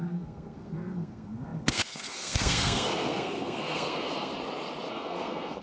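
High-power amateur rocket motor igniting about two seconds in with a sharp crack, then a loud hissing roar as the rocket leaves the pad. The roar weakens slowly and stops abruptly near the end.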